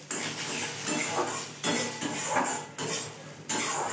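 Metal spatula scraping and stirring against the bottom of a metal kadai, with repeated strokes in quick succession, about one every two-thirds of a second, while crumbled lentil bori and green chilli fry in a little oil.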